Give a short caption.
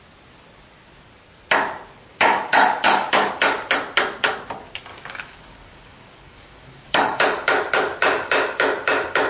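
A wooden mallet striking a chisel as it cuts a joint into a wooden beam.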